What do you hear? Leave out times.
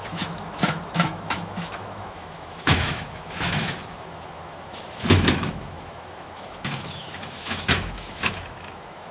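Separate sharp metal clanks and knocks as a Winnerwell wood stove is assembled: its chimney pipe sections and folding side shelves are set in place.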